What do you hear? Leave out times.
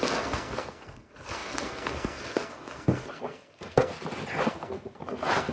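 Thick plastic bubble wrap rustling and crinkling as it is pulled by hand off a cardboard box, with a few knocks from the box being handled.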